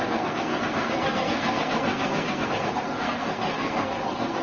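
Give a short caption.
Handheld butane torch lit with a sharp click.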